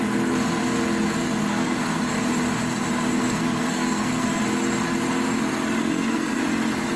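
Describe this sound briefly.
Cotton candy machine running, its motor spinning the head at a steady speed with a loud, even mechanical drone.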